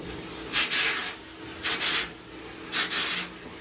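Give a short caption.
Vacuum hose nozzle drawn in strokes over a conical stainless-steel mesh dryer lint filter, a rasping hiss with each pass, about seven passes, as lint is stripped from the mesh.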